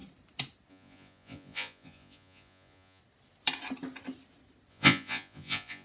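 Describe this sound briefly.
Sharp clicks and knocks of a screwdriver and a seat safety switch against a plastic mower seat pan as the switch is pushed back into its mounting hole. A few single clicks come first.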